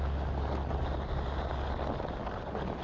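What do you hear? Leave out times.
Onewheel's single tyre rolling over a desert gravel trail: a continuous crunching, rumbling noise.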